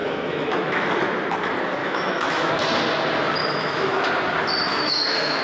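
Table tennis balls ticking off tables and paddles in quick, irregular rallies from several tables at once, some hits with a short high ping, over steady background chatter.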